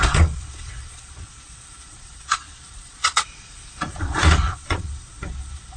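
A spatula scooping fried rice out of a frying pan into a bowl: a few sharp taps against the pan and bowl, then a longer scraping scoop about four seconds in.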